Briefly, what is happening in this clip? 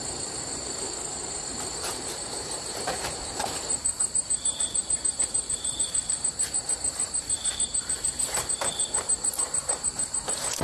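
Several insects chirping together.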